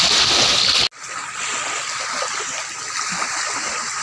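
Small waves washing onto a sandy beach, heard as a steady hiss of water. It is louder for the first second, cuts off suddenly, then carries on quieter.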